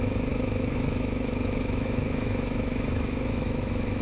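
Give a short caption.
Motorcycle engine running steadily as the bike rides along, heard up close from the bike itself.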